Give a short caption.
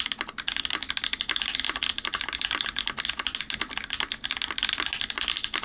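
Typing on a Scarlet TKL custom mechanical keyboard with oiled Pewter switches in a top-mounted aluminium full plate: a continuous run of keystroke clacks.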